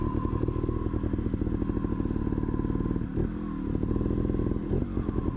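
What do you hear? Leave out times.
Dirt bike engine ridden slowly over rough trail, its revs rising and falling again and again as the throttle is blipped and rolled off, with scattered clattering knocks from the bike over rocks and roots.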